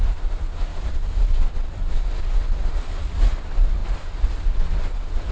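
Wind buffeting the microphone over the steady rush and splash of water churning along the hull of a 44-foot Marine Trader trawler under way.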